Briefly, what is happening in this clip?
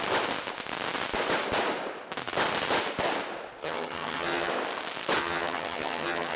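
Röder 'Billich & Willich No.3' 25-shot, 25 mm firework battery firing.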